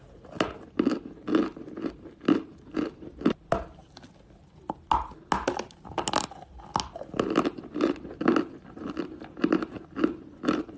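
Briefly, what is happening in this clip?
Person biting and chewing a lump of white Turkestan chalk.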